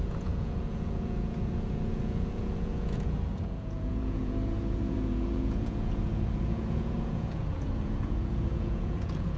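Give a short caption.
The old D108A snow groomer's engine running steadily under load as it packs deep snow, a deep rumble with a steady whine over it, heard from inside the cab.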